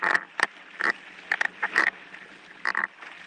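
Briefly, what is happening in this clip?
Windsurf board moving across choppy sea.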